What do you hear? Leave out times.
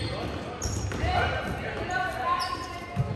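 Volleyball rally in a reverberant gymnasium: a series of sharp smacks as players hit the ball and it strikes the hardwood floor, each echoing through the hall.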